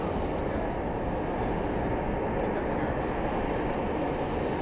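Airbus A350-941's Rolls-Royce Trent XWB engines at takeoff power as the airliner climbs away: a loud, steady jet roar with a deep rumble.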